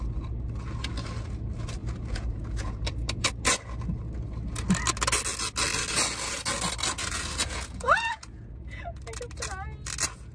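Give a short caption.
Plastic sealing film being peeled off the tops of cups of ice: crinkling plastic and scattered clicks.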